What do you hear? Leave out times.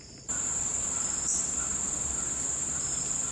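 Steady high-pitched insect chorus in the woods, with faint repeating short chirps underneath.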